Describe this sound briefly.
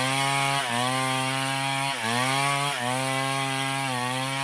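Large two-stroke chainsaw cutting through wood at full throttle.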